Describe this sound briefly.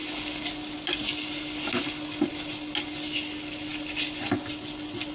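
Plastic spaghetti spoon and spatula tossing spaghetti in a wok, with scattered clicks and scrapes of the utensils against the pan.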